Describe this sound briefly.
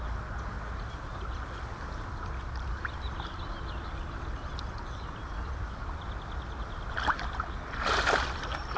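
Steady rush of flowing river water.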